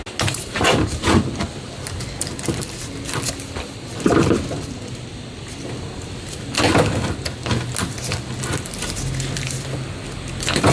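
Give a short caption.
Scattered knocks, clatter and rattles of tools and dust-hose fittings being picked up and set down.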